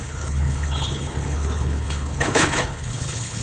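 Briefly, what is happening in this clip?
Chicken pieces deep-frying in hot oil in a pot, a steady sizzle.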